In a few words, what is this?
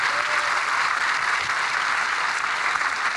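applause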